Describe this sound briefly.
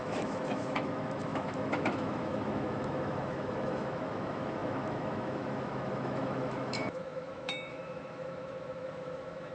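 Coal forge with air blown through the fire, a steady rushing noise with a hum, broken by the scrape and clink of a tool working the coals.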